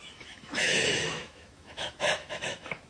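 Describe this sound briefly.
A person laughing.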